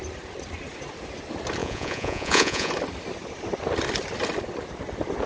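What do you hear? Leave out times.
Wind rushing over the microphone and tyre noise while riding an electric motorcycle through city traffic, with no engine note.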